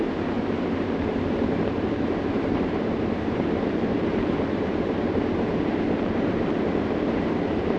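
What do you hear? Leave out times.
Tugboat engine running steadily as the tug pushes a barge: a continuous low drone with a steady hum over wash noise.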